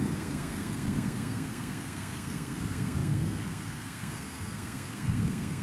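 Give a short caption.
Thunder rolling over a steady hiss of rain.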